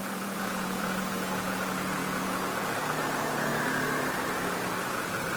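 Steady faint hiss with a low, slightly wavering hum underneath: background room tone.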